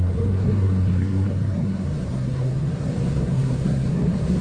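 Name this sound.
outboard motor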